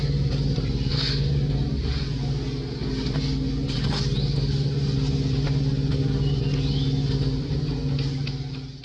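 A steady low motor hum, like an engine running, with a few faint high chirps over it; it fades out near the end.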